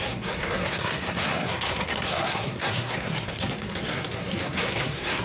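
Clear plastic bag crinkling and rustling with dense, continuous crackle as a new coiled Teflon MIG liner is unwrapped and pulled out of it.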